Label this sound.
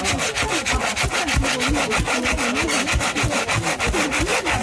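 spatula scraping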